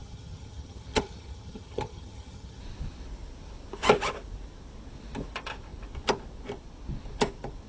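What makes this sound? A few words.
tailgate lock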